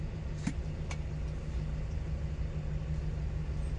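Delivery vehicle's engine idling steadily, heard from inside the cab while it waits at a traffic signal, with one sharp click a little under a second in and a fainter click just after.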